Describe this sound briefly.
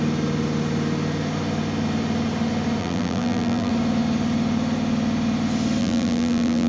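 Berlin S-Bahn electric train running, a steady hum with several held tones that shift slightly a few times.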